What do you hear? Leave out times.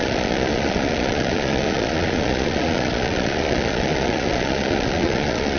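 Steady, unchanging white-noise-like hiss, the constant sleep noise played to soothe a crying baby.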